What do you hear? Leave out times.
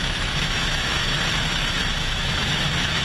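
Cessna 172SP's four-cylinder Lycoming engine and propeller running steadily in flight, with wind rushing over a GoPro mounted on the outside of the plane. The drone and the rush hold an even level with no change in power.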